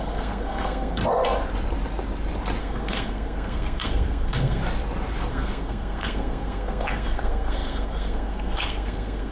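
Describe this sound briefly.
Close-miked chewing and lip-smacking of people eating roasted chicken and rice with their hands: many sharp, wet mouth clicks at an irregular quick pace.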